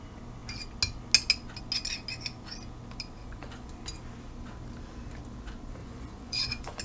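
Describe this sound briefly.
Light clinks and taps from handling disposable aluminium foil pans, in clusters.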